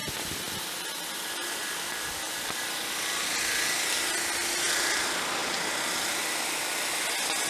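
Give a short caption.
High-pressure water jets from a Mosmatic Hurricane Pro undercarriage cleaner spraying steadily upward against a plywood board held above it. The cleaner is fed at 3,500 PSI and 4 gallons a minute through two number 3 nozzles.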